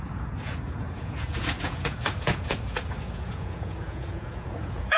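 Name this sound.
rooster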